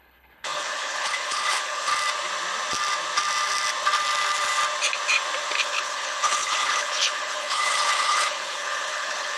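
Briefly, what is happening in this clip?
Sheet-steel parts clicking and knocking together as a steel grille piece is handled and fitted into a barbecue body.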